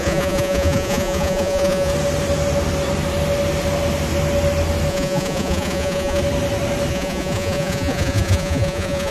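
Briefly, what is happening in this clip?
Electric air blower keeping an inflatable bouncy castle up: a steady drone of rushing air and low rumble with a constant whine.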